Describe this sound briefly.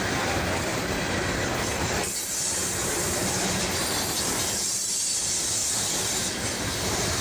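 A freight train's open-top hopper cars rolling past close by: steel wheels on the rails make a loud, continuous rumble and rattle, with a few brief dips in level.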